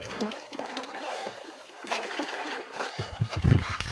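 Water sloshing, trickling and splashing against the side of a small outrigger fishing boat as a landed tuna is held alongside. A low rumble of wind on the microphone comes back about two and a half seconds in.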